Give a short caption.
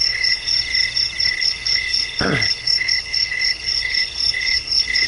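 Night chorus of crickets and other calling insects.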